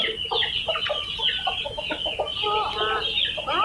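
Chickens clucking, with many short, scattered calls and chirps, some gliding up or down.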